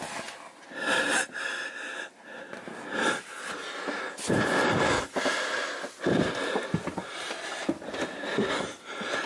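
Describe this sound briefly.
A person's heavy, uneven breathing close to the microphone in a small room.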